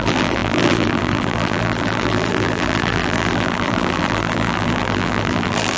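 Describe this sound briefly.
Steady din of a factory hall.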